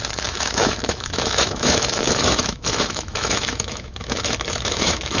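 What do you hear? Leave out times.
Plastic packaging of diamond-painting drill bags being wrestled open by hand, crinkling and crackling irregularly.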